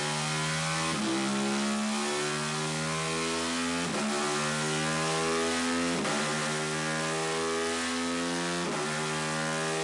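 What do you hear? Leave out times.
Ducati 1299 Panigale's 1285 cc L-twin engine running hard on a dyno rolling road.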